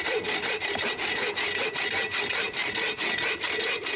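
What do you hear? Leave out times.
Bow saw with a Sidney Rancher blade cutting through a dry hophornbeam (ironwood) log in quick, even back-and-forth strokes.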